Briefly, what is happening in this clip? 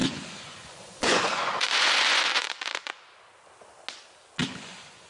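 A 500-gram multi-shot firework cake firing shot after shot.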